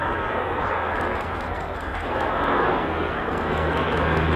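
Lockheed P-3C Orion's four Allison T56 turboprops running on a slow pass, growing steadily louder as the aircraft approaches, with a low propeller hum coming up near the end.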